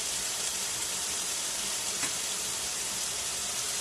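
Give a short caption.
Steady sizzling hiss of two skin-on fish fillets frying on aluminium foil in a pan, with a few small clicks.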